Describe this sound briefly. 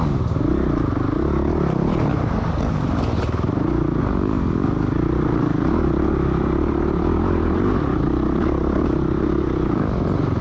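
Dirt bike engine running under load, its pitch rising and falling repeatedly as the throttle is opened and closed.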